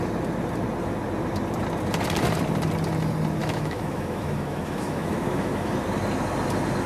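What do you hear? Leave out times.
Volvo FH truck's diesel engine heard from inside the cab, running steadily while driving at low speed, its note rising and falling with speed.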